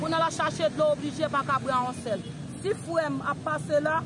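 A woman speaking without pause, over a steady low hum of street traffic.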